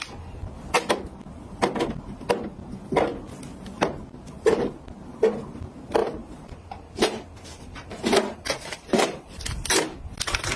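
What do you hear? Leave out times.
Plastic drink bottles being set one after another onto the shelves of a plastic storage cart, and packaged snacks stocked into it.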